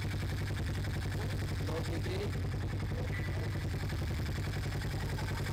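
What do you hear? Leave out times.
Harley-Davidson X440's single-cylinder engine idling steadily close by, a loud, even low pulsing that does not change.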